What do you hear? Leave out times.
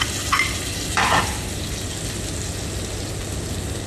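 Butter melting and sizzling in a hot black pan.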